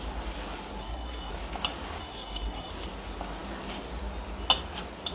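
A hand kneading and squeezing soft paneer kofta dough in a stainless steel bowl, with a few sharp clinks as the hand and bangles knock the bowl, the loudest about four and a half seconds in.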